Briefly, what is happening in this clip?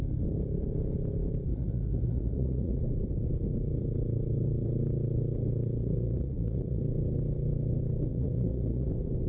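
Kawasaki Ninja 300's parallel-twin engine through a custom aftermarket exhaust, heard from the rider's seat while under way.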